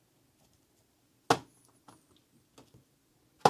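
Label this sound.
craft tools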